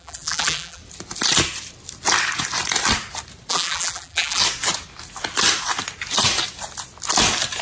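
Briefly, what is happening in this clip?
Soft modelling clay being squeezed, stretched and pulled apart by hand, giving irregular crackling, tearing snaps.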